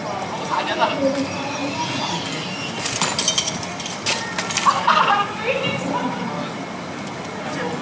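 Simulated training swords clashing in sparring: a quick run of sharp clacks about three seconds in, and a few more about a second later. Voices talk in the background.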